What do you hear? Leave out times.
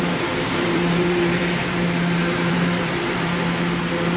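Subway train at the platform: a steady low electrical hum with a couple of higher overtones over a wash of noise.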